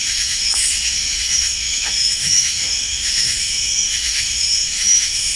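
Steady, high-pitched chorus of night insects, with a rattly call repeating over it. One listener takes that call for a frog, the other for a cricket.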